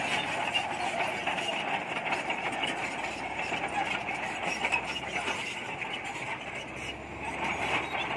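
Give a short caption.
Shantui SD22 crawler bulldozer's diesel engine running steadily under load while it pushes earth with its blade, its steel tracks rattling.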